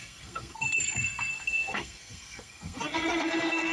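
One faint, drawn-out sheep bleat near the end, after a couple of seconds of very quiet scattered sounds.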